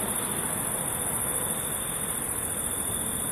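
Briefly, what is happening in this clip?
Night insects, crickets, chirring in a continuous high-pitched trill over a steady low background hiss.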